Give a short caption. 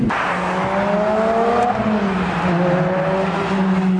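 Supercharged four-cylinder engine of a 2007 Lotus Exige S, through a Larini Club Sport aftermarket exhaust, accelerating hard in several spliced clips. The note climbs under throttle and drops back at each gear change, and the sound cuts abruptly between clips.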